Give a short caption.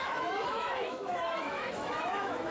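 Many voices talking at once, a steady babble of spectators' chatter in which no single voice stands out.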